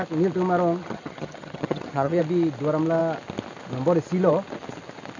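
Steady rain falling, a continuous hiss under a man's voice as he talks in three short spells.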